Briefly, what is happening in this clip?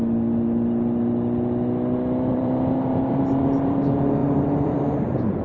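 Motorcycle engine pulling along at road speed, its note slowly climbing.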